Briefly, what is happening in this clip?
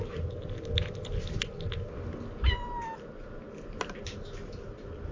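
Kitten mewing: about four short, high mews.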